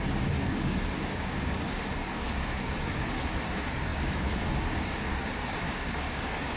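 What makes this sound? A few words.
thunderstorm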